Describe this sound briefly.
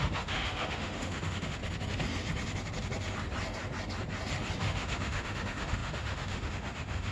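Small hand scrub brush scrubbing a snowmobile seat cover lathered with degreaser foam: a steady, rapid scratchy rubbing of bristles on the wet seat cover.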